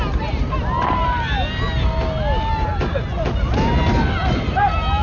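Several human voices calling out and wailing over one another in long rising-and-falling cries, with no clear words.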